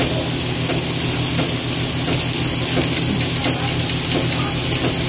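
Vegetables cooking in butter, sizzling steadily in a pan on the heat, with fine crackles and a steady low hum underneath.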